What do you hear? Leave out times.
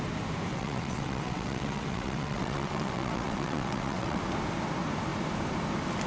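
Steady cabin noise inside a Boeing 777-300ER airliner in flight: the even, low rush of airflow and engines, unchanging throughout.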